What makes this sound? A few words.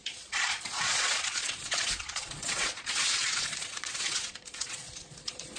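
paper rustling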